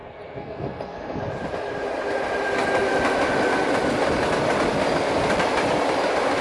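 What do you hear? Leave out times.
Freight train hauled by an electric locomotive passing at close range, a long string of tarpaulin-covered wagons running by on the track.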